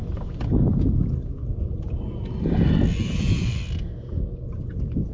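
A strip of cloth being cut from a larger piece with a knife: one rasping tear lasting about a second, near the middle, over a steady low rumble.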